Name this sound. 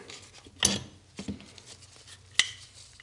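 power drill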